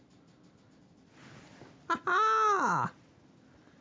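A man's drawn-out wordless exclamation of delight, just under a second long, its pitch rising and then falling away. A breath comes before it, over quiet room background.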